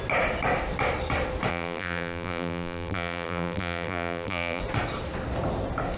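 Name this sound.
eggshell cracking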